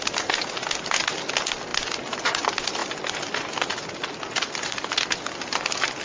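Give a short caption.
Wood fire crackling.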